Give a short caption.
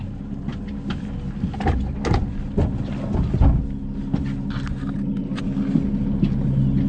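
Boat outboard motor running steadily at trolling speed, a constant low hum.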